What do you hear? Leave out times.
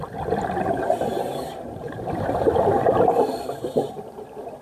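Scuba diver breathing through a regulator underwater.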